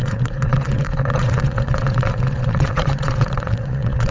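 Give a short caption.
Mountain bike riding fast down a rough gravel trail: a steady wind rumble on the camera microphone.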